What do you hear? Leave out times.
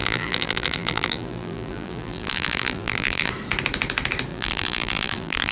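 Typing on an Akko ACR Pro Alice Plus mechanical keyboard with Akko Crystal switches, an aluminium plate, case foam and stock ASA keycaps: fast runs of key clacks broken by two short pauses, with stretches of single, separate key presses.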